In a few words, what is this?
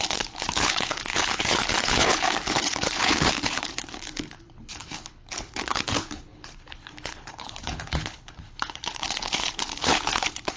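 cellophane wrapper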